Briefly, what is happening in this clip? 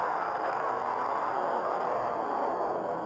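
Air rushing loudly over an onboard rocket camera's microphone as the rocket flies.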